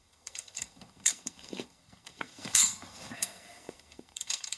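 Hand tools and metal engine parts clicking and clinking as bolts on a Harley shovelhead engine are run in: scattered sharp metal clicks, the loudest a little before the middle with a brief ring after it, and a quick run of clicks near the end.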